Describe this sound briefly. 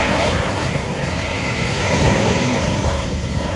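Sea surf washing onto the beach.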